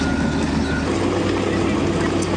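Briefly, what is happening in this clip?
Heavy mixer truck engine running steadily.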